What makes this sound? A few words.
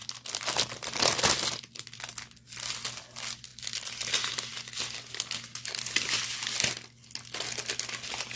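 plastic bag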